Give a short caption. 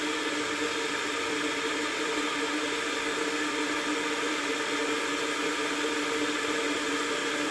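Kettle heating water toward the boil: a steady hiss and hum that grows slowly louder.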